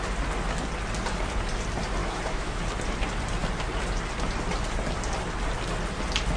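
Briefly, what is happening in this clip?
Steady rainfall, an even hiss with scattered sharper drop hits, a couple of them louder.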